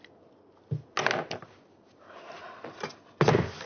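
Small objects handled and set down on a table: a soft thud just before a second in, then a clatter, a stretch of rustling, and a louder knock near the end.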